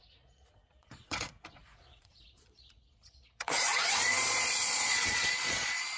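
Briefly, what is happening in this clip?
Scattered clicks and knocks as a cordless circular saw is handled.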